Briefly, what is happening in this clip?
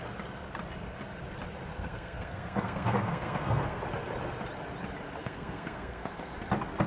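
Wind buffeting the camera microphone outdoors.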